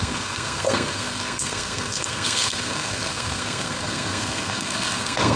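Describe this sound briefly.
Chopped collard greens cooking in vegetable broth in a skillet: a steady low sizzle.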